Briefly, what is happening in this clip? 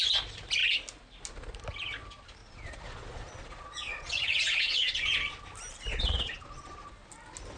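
Budgerigars chirping and chattering, with wing flutters, while boiled wheat grains are poured from a steel bowl and raked by hand into a wooden feeder tray, giving bursts of rustling grain. One dull thump comes late on.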